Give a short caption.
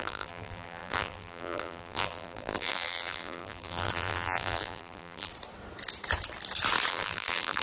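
Plastic wrapper being torn and peeled off a 5 Surprise Mini Brands capsule ball, crinkling. A few short tears come first.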